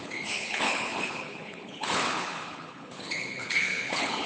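Badminton rackets striking the shuttlecock in a fast doubles rally, a series of sharp echoing hits. The hardest hits come about two seconds in and near the end, the last as a player jumps to smash.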